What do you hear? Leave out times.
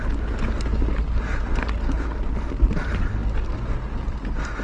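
Mountain bike riding over a rocky trail: tyre rumble with a constant stream of small knocks and rattles from the bike, and wind rumbling on the microphone.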